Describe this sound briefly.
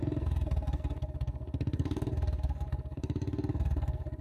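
Royal Enfield Bullet 350 Standard's single-cylinder engine running through a long-bottle 'Bada Punjab' aftermarket silencer, a deep even exhaust beat that swells and eases several times as the throttle is opened and closed.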